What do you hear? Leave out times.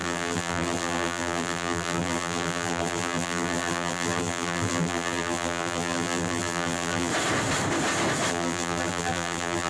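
A group of drummers beating large barrel drums with sticks, loud and without a break, a dense, fast, continuous beat of many drums playing together.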